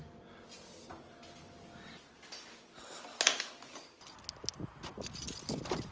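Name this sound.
keys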